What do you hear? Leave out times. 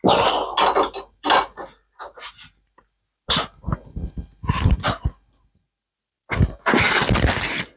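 A homemade screw-type rivet press being wound down under load with a breaker bar to squeeze a rivet. It gives about five irregular bursts of creaking and clunking.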